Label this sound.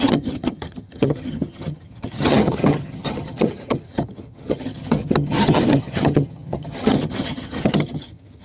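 vent brush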